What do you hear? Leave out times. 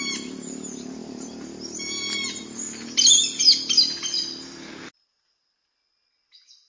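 Rain falling.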